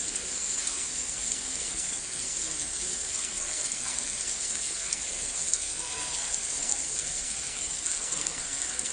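Running water of a shallow, rocky stream fed by a waterfall, a faint steady rush and trickle.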